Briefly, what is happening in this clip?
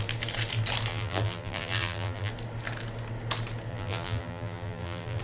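Foil trading-card pack being torn open and its wrapper crumpled as the cards are pulled out: an irregular run of crisp crackles and rustles.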